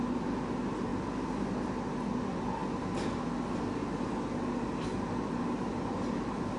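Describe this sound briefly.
Steady hum and rumble inside the carriage of a JR East 701 series electric train.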